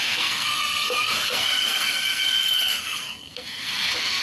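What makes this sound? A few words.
RC tractor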